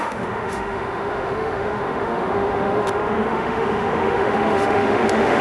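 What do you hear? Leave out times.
Ferrari 488's twin-turbo V8 driving past.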